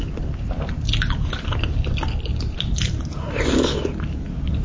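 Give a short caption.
Close-miked mouth sounds of a person biting and chewing soft suki-style fish balls and fish cakes, with many small clicks throughout.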